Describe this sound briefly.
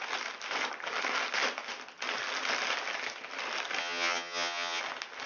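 Plastic parcel packaging crinkling and rustling as it is handled and opened, with a few louder sharp crackles.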